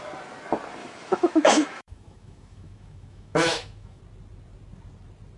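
Short, sharp cat noises: a calico cat gives a couple of sudden hiss-like bursts, then a quick run of three or four calls about a second in. After an abrupt cut, another cat makes one short, noisy burst about a second and a half later.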